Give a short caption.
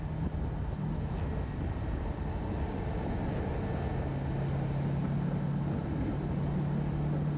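Car engine running at track speed under steady wind and road noise, its pitch slowly rising and falling as the throttle is applied and eased.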